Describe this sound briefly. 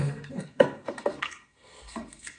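Hard plastic ice tray of an EcoFlow Glacier ice maker being lifted out and handled, with ice cubes knocking on it: an irregular run of sharp clicks and knocks.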